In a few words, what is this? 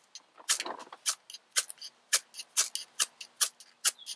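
ferro rod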